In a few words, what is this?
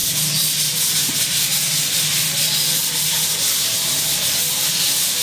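sandpaper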